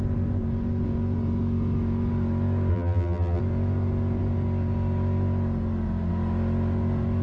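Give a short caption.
Honda HS828 two-stage snowblower's engine running steadily at a constant speed while clearing snow.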